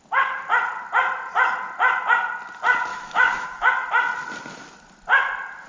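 Bird-hunting dog bay-barking in quick runs of about two to three barks a second, with a short pause near the end. This is the steady 'ståndskall' of a dog holding a treed capercaillie hen.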